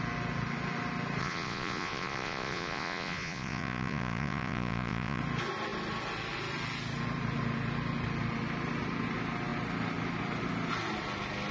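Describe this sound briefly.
A small petrol engine drives a grass chopper through a belt, running steadily as long grass is fed in and chopped.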